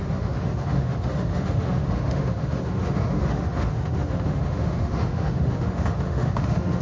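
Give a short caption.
Car driving over an old road paved with rough, uneven stones: a dense, steady low rumble from the tyres and body.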